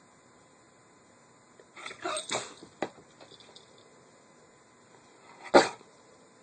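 Bedlington terrier barking to beg for a fry: a quick run of short yips about two seconds in, then a single sharp bark near the end.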